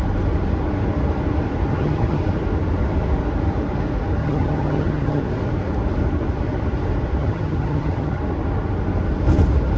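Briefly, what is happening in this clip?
Steady road and tyre noise of a car driving at highway speed, heard from inside the moving car.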